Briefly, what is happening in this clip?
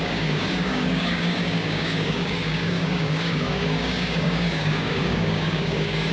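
A field of big-block dirt modified race cars with V8 engines running hard around the track.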